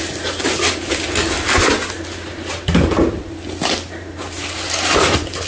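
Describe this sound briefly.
Cardboard and packing foam rubbing and scraping as a boxed device is lifted out of a shipping carton, in irregular scrapes and knocks.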